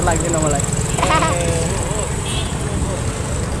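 A young man's voice speaking a few short phrases in the first half, over a steady low rumble of outdoor street noise.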